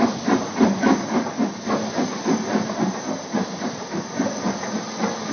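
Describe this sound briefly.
LNER K4 three-cylinder steam locomotive starting a train.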